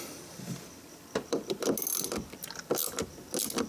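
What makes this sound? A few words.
wire terminals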